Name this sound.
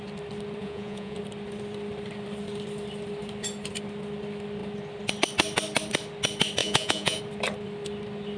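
socket wrench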